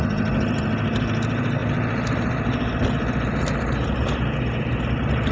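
Car engine running and tyres rolling over a dirt road, heard from inside the cabin as a steady low drone, with a few light ticks and knocks from the bumpy surface.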